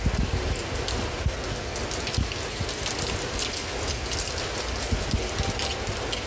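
Heavy storm rain with a steady hiss and many scattered sharp taps of drops striking a high-rise window and its wet metal railing. A few low thumps stand out, one about a second in and another about a second later.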